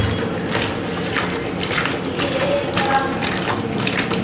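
Raw chicken pieces squelching as hands knead them into a wet marinade in a steel bowl: irregular wet squishes over a faint steady hum.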